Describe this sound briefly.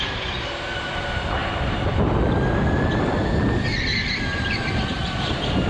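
Electric go-kart motor whining as it runs laps. The pitch falls and climbs again several times as the kart slows for corners and speeds up, over a steady low rumble.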